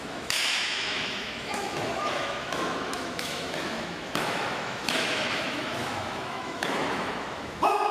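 Sharp thuds from a martial artist's strikes and stamps while performing a Tong Bei Chuan form, one every second or so. Each thud trails off briefly in the room's echo. Faint voices sit beneath them.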